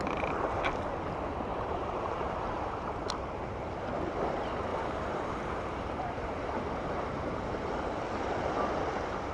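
Small waves washing onto the shoreline with wind on the microphone, a steady rushing wash. A single sharp click about three seconds in.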